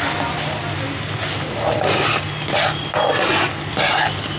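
Metal slotted turner stirring and scraping semolina halwa in a frying pan, with a few sharp taps against the pan, over a faint steady low hum.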